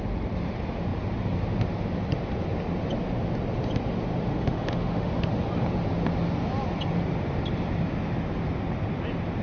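Wind rumbling on the microphone with a steady low hum underneath, broken by sharp knocks every second or so from a basketball bouncing on a concrete court.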